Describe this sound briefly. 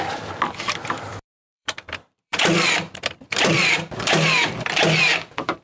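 Rustling and handling noise.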